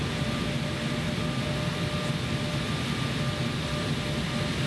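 Steady cabin noise inside an Embraer 170 jet airliner on its landing approach: the even rumble of its GE CF34 turbofan engines and the airflow, with a faint steady whine.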